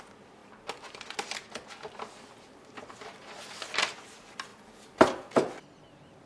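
Sheets of paper and document folders being handled on a desk: irregular rustling and light taps, with two sharper taps close together about five seconds in.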